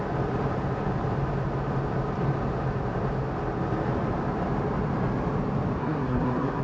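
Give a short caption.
Steady road noise inside a moving car's cabin: a constant low hum from the engine and tyres under a wide hiss of driving noise.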